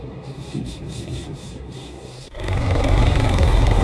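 Fingers rubbing a sticker flat onto a galvanized sheet-metal box in several short strokes, over a low steady hum. About two and a half seconds in, it cuts abruptly to a much louder, steady motorcycle engine running with wind noise.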